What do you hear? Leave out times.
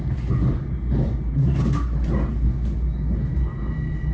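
Running noise inside a moving commuter rail car: a steady low rumble of wheels on rail.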